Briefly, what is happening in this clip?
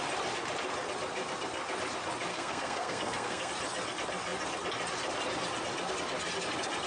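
Narrow-gauge steam locomotive under way, heard from its footplate: a steady hiss of steam over the running noise of the engine and wheels.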